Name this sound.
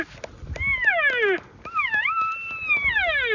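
elk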